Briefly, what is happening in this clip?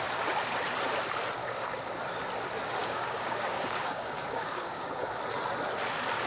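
Steady rush of flowing stream water.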